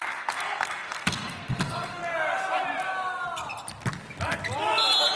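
A volleyball being struck again and again in a rally: sharp slaps of hands and arms on the ball, mixed with players' shouts.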